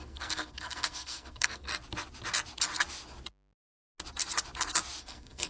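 Fountain pen nib scratching across paper in quick strokes as a signature is written. It breaks off for about half a second midway, where the pen is lifted between words, then a second run of strokes follows.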